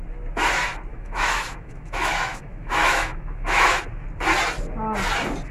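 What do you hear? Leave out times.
Cow being milked by hand.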